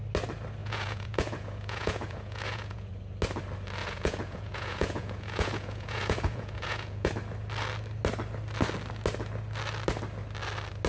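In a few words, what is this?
fireworks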